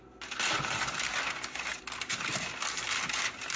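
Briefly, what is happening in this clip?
Kitchen prep noises over a steady low hum.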